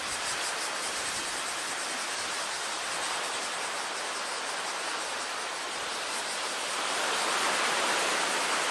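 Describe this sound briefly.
Sea surf washing against a breakwater of concrete wave-breaker blocks.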